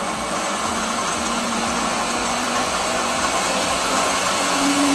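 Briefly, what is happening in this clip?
Commercial countertop blender running, blending banana, strawberries, milk and ice into a smoothie.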